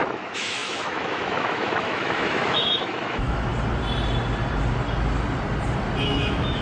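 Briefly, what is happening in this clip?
Heavy city road traffic: motorcycle and bus engines running.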